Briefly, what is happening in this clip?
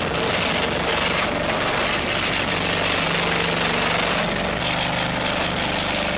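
Xcentric Ripper XR40 hydraulic ripper attachment on an excavator hammering into concrete rubble: a continuous, very loud, rapid rattle of impacts, with the excavator's engine running underneath.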